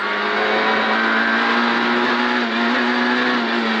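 Citroën Saxo rally car's engine heard from inside the cabin, running hard at high revs with no gearchange. Its pitch creeps up over the first couple of seconds, then holds steady.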